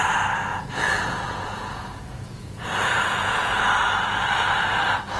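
A person breathing heavily through a wide-open mouth: long, breathy "haaa"-like breaths, about four of them, with the longest and strongest a little past halfway.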